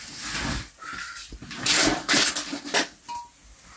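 Handling noise from a handheld camera moved close over a porcelain toilet bowl: soft rubbing and shuffling, then a quick cluster of knocks and clatter about two to three seconds in.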